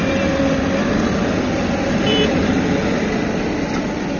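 Diesel engine of a crawler excavator running with a steady drone while it works its bucket over a dump truck, with a few light clicks.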